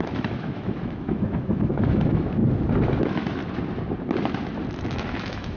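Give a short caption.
Neighbourhood consumer fireworks going off one after another: irregular bangs and sharp cracks at varying distances, with a few brief whistling glides among them.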